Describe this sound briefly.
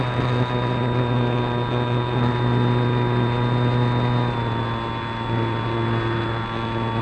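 An RC model airplane's motor and propeller, heard from a camera on board, running at a steady high pitch in flight.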